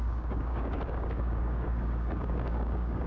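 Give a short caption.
A Borla aftermarket exhaust on a 2010 Toyota Corolla XRS's 2.4-litre four-cylinder, heard right at the tailpipe while driving, with wind and road rush.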